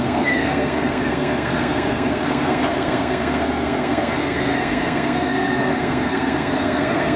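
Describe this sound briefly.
Gerber automatic fabric cutter running: a steady, loud mechanical rush, mostly the vacuum table's blower holding down the plastic-covered fabric lay, with faint whines sliding in pitch from the cutting head and carriage as they travel over it.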